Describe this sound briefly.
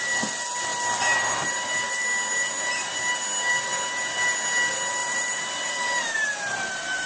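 Tineco A10 Hero cordless vacuum, in handheld form with its mini turbo brush, running over carpet: a steady high-pitched motor whine with rushing air.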